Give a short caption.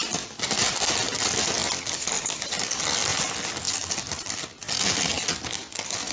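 Clear plastic packaging bags rustling and crinkling as hands open one and pull out a stethoscope.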